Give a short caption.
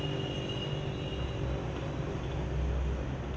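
Outdoor street ambience of motor vehicle engines running.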